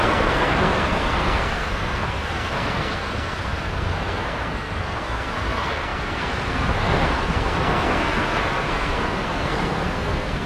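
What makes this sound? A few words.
waves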